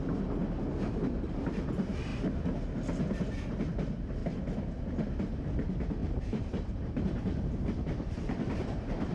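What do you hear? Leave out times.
White Pass & Yukon Route passenger train running along the rails, heard from a window of one of its cars: a steady rumble with the clickety-clack of the wheels.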